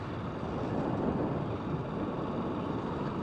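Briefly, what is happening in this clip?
Steady running noise of a motorbike riding along a highway, engine and wind on the microphone mixed into an even rush.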